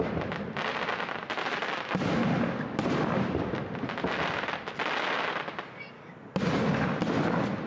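Aerial firework shells bursting in a display: several sharp bangs over a continuous loud, noisy wash of bursts and echo, easing off briefly before a loud burst about six seconds in.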